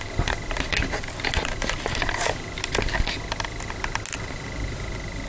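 Irregular rustling and clicking handling noises, with a sharper burst about four seconds in, over a faint steady high whine.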